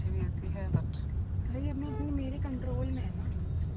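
Steady low rumble of a car's engine and road noise heard inside the cabin of a moving taxi, with a single knock about a second in and a voice in the second half.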